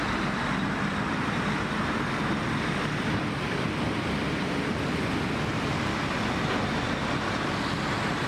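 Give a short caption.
Passing road traffic, steady throughout: a DAF XF articulated lorry pulling a container trailer drives by with diesel engine and tyre noise.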